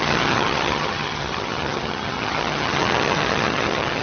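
Sea waves washing onto the shore, swelling twice, with wind rumbling on the microphone.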